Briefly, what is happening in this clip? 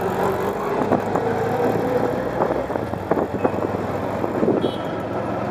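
Auto rickshaw running through city traffic, heard from inside the cab, with the engines of the surrounding traffic.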